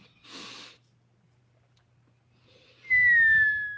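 A single high whistle sliding slowly downward, about a second and a half long, starting about three seconds in. A short breathy puff of noise comes near the start.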